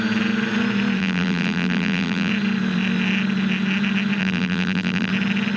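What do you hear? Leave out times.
Quadcopter's electric motors and propellers, heard from the camera on board.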